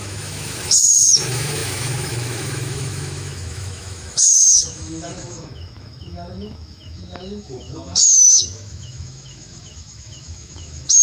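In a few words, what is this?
owl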